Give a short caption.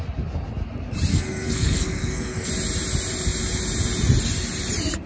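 Cordless drill driving a screw through a boat hatch's mounting flange into the roof.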